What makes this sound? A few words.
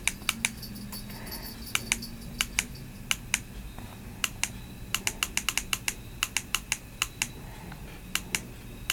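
keypad buttons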